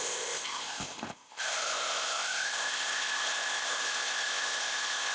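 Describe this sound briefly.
Battery-powered chainsaw cutting through a log, its electric motor whining. A few short runs.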